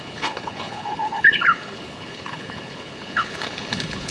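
A wild songbird calling: a held, low whistled note followed by a quick phrase of higher notes, then one more short chirp later on. There is a light knock near the end.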